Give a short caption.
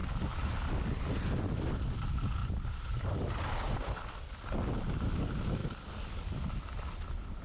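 Wind buffeting an action camera's microphone while skiing downhill, mixed with the hiss and scrape of skis on groomed snow.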